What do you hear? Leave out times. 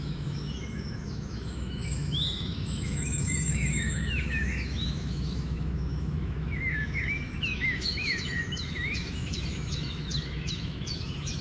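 Small birds chirping and twittering, many quick rising and falling chirps that come in clusters, over a faint steady low hum.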